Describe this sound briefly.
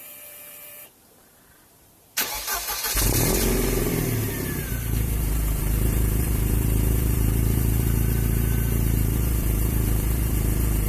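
Mercedes-Benz W202 C200's four-cylinder engine, fitted with a Magnaflow resonator and Remus rear exhaust, started.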